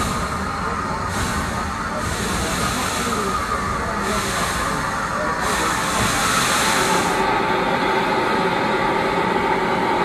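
Saddle-tank steam locomotive moving slowly, its steam hissing in long bursts about every second and a half. From about six and a half seconds in, the bursts give way to a steadier, lower sound.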